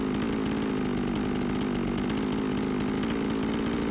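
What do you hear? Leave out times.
Holzfforma G660 chainsaw's two-stroke engine, fitted with a modified Bulletproof Performance muffler, running steadily at idle with a slightly wavering pitch and no revving.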